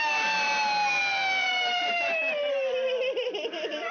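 A child's loud, long, high-pitched squeal, held for about three seconds and slowly falling in pitch, breaking into giggling near the end.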